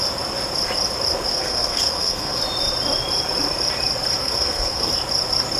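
Steady, high-pitched insect trill, unbroken and rapidly pulsing, with a few faint short chirps about three seconds in.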